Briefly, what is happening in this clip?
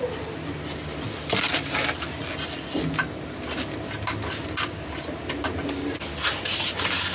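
Soft rustling and rubbing of a wipe on the washing machine's white top.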